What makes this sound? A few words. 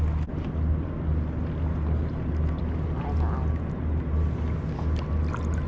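ocean surf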